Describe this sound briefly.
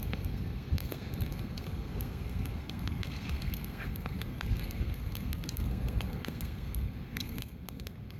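Wood log fire burning, its firewood crackling with irregular sharp pops and snaps over a steady low rumble.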